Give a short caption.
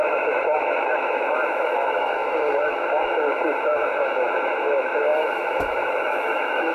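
Shortwave single-sideband voice reception on an HF aeronautical channel: a distant voice heard through steady static, too weak to make out.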